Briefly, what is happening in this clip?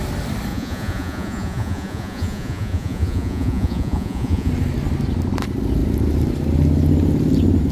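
Road traffic.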